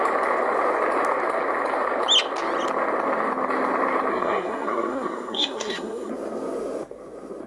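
Sustained applause through a tablet's speaker that cuts off abruptly about seven seconds in. A budgerigar gives two short chirps over it, a few seconds apart.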